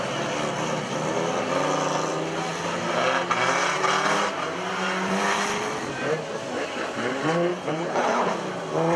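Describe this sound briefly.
Engines of several old banger-racing saloon cars running and revving, their pitch rising and falling again and again as they drive slowly at low speed.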